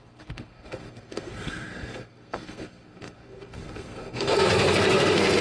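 Electric sewing machine stitching through denim, fringe trim and ribbon in one short run that starts about four seconds in and stops after less than two seconds. Before it there are only faint clicks of the fabric being positioned under the needle.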